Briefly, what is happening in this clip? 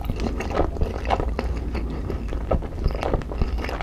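Close-miked chewing and biting of sticky glazed, grilled boneless chicken, with wet mouth clicks and smacks.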